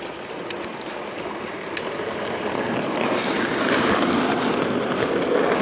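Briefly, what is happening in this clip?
A Bachmann OO gauge Class 37 model diesel locomotive hauling freight wagons past on the track. Its motor and wheels make a running rumble, with scattered clicks as the wheels cross rail joints and points.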